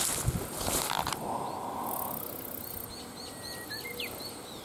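Footsteps and rustling through grass in the first second and a half, then a faint, quick series of short high chirps from a small bird about three and a half seconds in.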